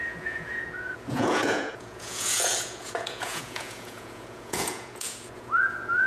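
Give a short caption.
A man whistling a wandering tune, with a few knocks of handling in between.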